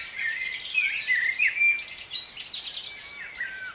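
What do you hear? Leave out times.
Several songbirds chirping and trilling in overlapping outdoor birdsong.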